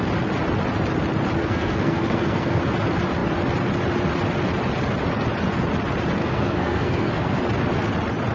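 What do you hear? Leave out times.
Yamaha RX-King 2007's two-stroke single-cylinder engine running under way through its stock catalytic muffler, its pitch slowly rising and falling with the throttle, under heavy wind rush on the microphone.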